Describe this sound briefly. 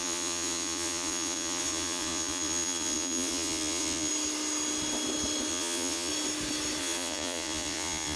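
Pressure washer running steadily, its water jet hissing as it sprays the wooden slats of a bench.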